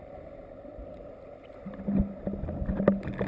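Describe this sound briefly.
Underwater sound picked up by a camera below the surface.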